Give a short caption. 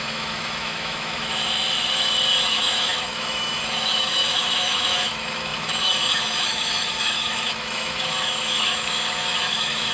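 Corded angle grinder cutting steel bar on a garden tractor frame.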